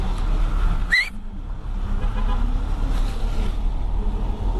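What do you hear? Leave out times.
Van driving, heard from inside the cab: a steady low engine and road rumble.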